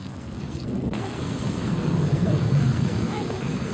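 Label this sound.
sprayer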